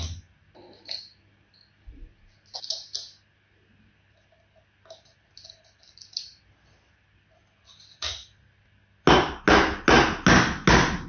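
Scattered light clicks and taps of a screwdriver and screws on an electric motor. About eight and a half seconds in, a quick run of about eight hard blows from a nylon-faced mallet on the motor's metal body begins, each ringing briefly; this is the knocking that frees the motor for disassembly.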